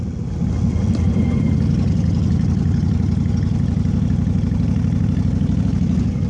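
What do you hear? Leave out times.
Car engine running steadily under way, with wind and road noise rushing over the open top.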